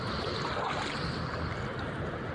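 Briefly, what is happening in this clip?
Wading through shallow seawater: water sloshing and splashing around the legs, with a few sharper splashes.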